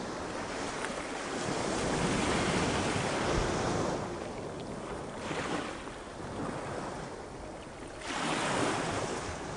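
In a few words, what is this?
sea waves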